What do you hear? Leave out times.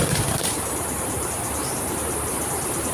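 Alimukon dove calling.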